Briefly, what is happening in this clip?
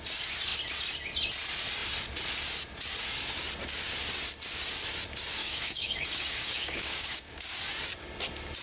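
Gravity-feed air spray gun spraying primer onto a motorcycle frame, its hiss starting and stopping in quick short bursts as the trigger is pulled and released.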